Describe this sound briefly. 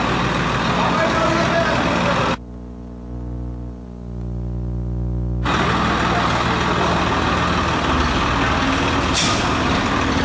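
Swaraj 969 FE tractor's diesel engine running steadily under load while pulling a tree trunk on a chain.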